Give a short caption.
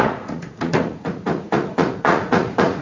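Hammer striking plywood practice boards: a few light taps.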